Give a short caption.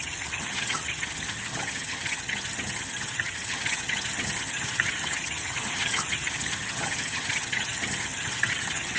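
Flour-dredged chicken pieces shallow-frying in vegetable oil in a cast iron skillet: a steady sizzle with scattered small pops, growing a little louder as more pieces are lowered in.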